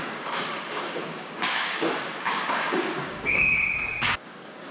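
Roller hockey play: sharp knocks of sticks and puck, echoing in a large hall, about five of them over the first three seconds. A steady high tone lasts just under a second, starting about three and a half seconds in and ending in a sharp knock.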